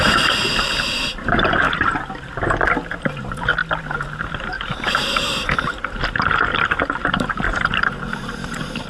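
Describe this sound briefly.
Scuba diver breathing through a regulator underwater: short hissing inhalations alternate with louder rushes of exhaled bubbles, several breaths in a row.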